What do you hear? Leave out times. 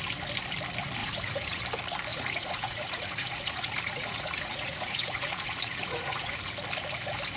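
Water trickling steadily, with scattered small drips, under a constant high-pitched whine.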